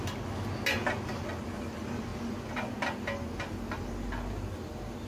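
Light metallic clicks and knocks as a Teflon-coated Trangia mess tin and its handle are handled on a gas-canister camping stove, one sharp click about a second in louder than the rest, over the steady low sound of the lit burner.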